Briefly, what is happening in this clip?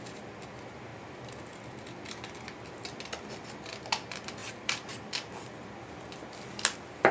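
Small craft scissors snipping paper.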